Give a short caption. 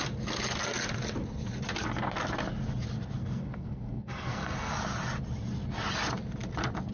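A freshly sharpened folding knife slicing again and again through a hand-held sheet of lined paper, each cut a short scraping rasp.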